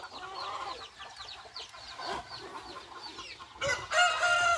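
Chickens clucking and peeping in a string of short, high, falling calls, with a rooster crowing loudly in one long held call starting near the end.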